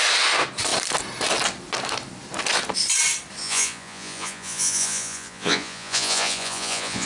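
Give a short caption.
A run of close-up kitchen preparation sounds.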